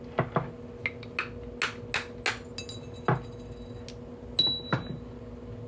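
Hammer striking a center hole punch to punch the centre hole out of a state quarter on a steel bench block: about ten sharp metallic blows at an uneven pace, one near the end leaving a brief high ring.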